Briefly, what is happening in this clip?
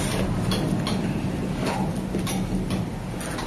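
Light, irregular clicks and crackles of a crisp pani puri shell being cracked open and filled with a spoon.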